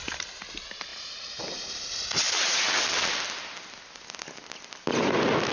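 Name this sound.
firework rocket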